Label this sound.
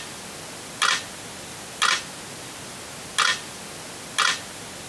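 click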